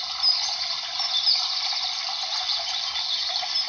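Steady running-water background sound with a few faint, short, high chirps.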